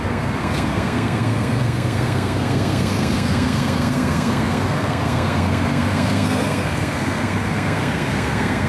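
Steady road traffic noise at a busy multi-lane junction: cars and other vehicles driving through, with a low engine hum that swells and fades as vehicles pass.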